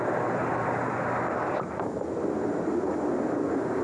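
Bowling ball rolling down a wooden lane with a steady rumble, over the noise of a busy bowling alley, with a sharp knock about two seconds in.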